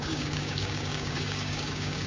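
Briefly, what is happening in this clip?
Coated chicken pieces deep-frying in hot oil: a steady sizzle of bubbling oil, which gets louder a moment in.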